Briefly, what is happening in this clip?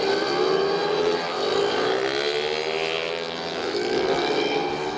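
Several 115 cc automatic racing scooters running hard on the track. Their engine notes rise and fall as the bikes pass and change speed.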